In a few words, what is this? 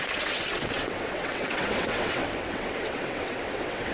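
aluminium foil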